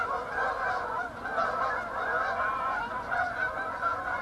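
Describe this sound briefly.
A large flock of Canada geese honking in flight, many calls overlapping at once.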